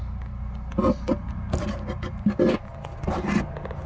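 A few sharp knocks and handling noises on the subwoofer's hollow chipboard cabinet, the loudest about two and a half seconds in, over a steady low hum.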